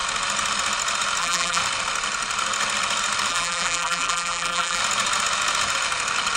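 Toy RC car's small electric drive motor and gears running steadily, a continuous whirring whine, driven under PWM control from the handheld.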